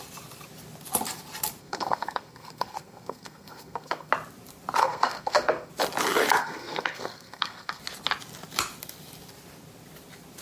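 Plastic lid being worked off a food tub by hand: crinkling, tearing and sharp clicks, densest a little past the middle, then quiet near the end.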